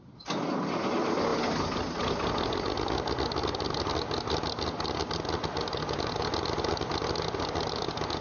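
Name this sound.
tractor engine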